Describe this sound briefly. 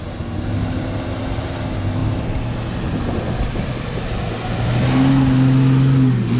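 Four-wheel-drive vehicle's engine working over rough ground.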